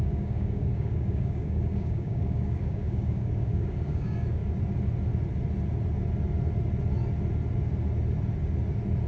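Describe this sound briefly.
Boeing 787 cabin noise during the climb after takeoff: a loud, steady low rumble of the engines and airflow, with a faint steady tone above it.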